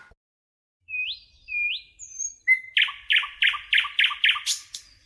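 Small cage birds chirping: a few separate rising chirps, then about three seconds in a quick run of about seven sharp chirps.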